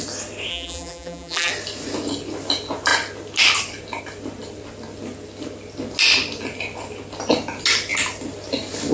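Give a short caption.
Close-miked mouth sounds of a person eating sauce-coated chicken: bites, chewing and wet lip smacks that come as short, sharp clicks at irregular intervals.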